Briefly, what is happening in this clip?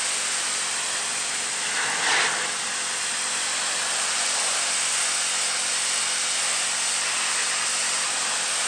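Pressure washer jet spraying a car's door and sill: a steady hiss of high-pressure water, with a faint even hum underneath.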